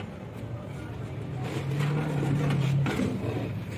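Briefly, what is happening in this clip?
Indistinct background voices with a few sharp knocks and clatters.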